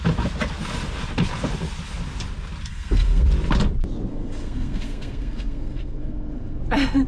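Clicks and knocks of things being handled inside a vehicle, the loudest a sharp knock about four seconds in, over a low engine rumble that grows louder about three seconds in.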